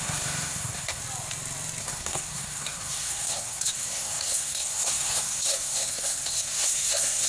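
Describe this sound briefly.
Metal spatula scraping and clattering against a steel wok as bean sprouts and egg sizzle in hot oil.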